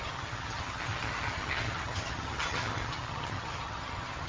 Above-ground, observing Smith Tower. Traffic, pedestrian chatter. "Bill Speidel's Underground Tour" with tour guide Patti A. Stereo mic (Audio-Technica, AT-822), recorded via Sony MD (MZ-NF810).
WA, USA, 12 November 2014